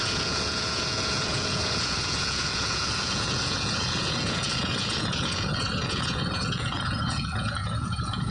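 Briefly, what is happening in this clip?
Small engine of a motorized bicycle running steadily under way.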